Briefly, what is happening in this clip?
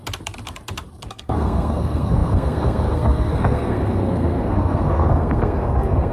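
Small motorcycle's engine running as it is ridden through city streets, a steady low drone mixed with wind and road noise.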